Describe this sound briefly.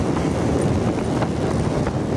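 Steady wind rush buffeting a phone's microphone on a moving motorcycle, mixed with the motorcycle's running engine and road noise.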